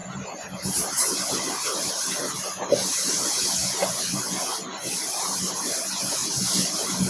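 Board eraser rubbing across a whiteboard, wiping off marker writing: a steady scrubbing hiss for about six seconds, broken by two short pauses between strokes.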